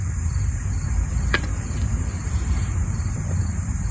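Steady chirring of crickets and other summer insects, high-pitched and continuous. A single sharp click about one and a half seconds in.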